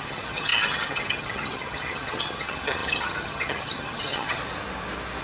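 Chicken broth poured from a carton into a pan of sauce, with faint, irregular dripping and splashing.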